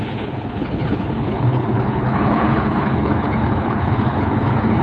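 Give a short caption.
Truck engine running while the truck drives slowly, heard from inside the cab.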